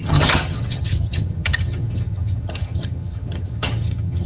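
Irregular crisp crackling and snapping as the overcooked outer leaves of oven-roasted Brussels sprouts are peeled off by hand; the leaves are roasted very crispy.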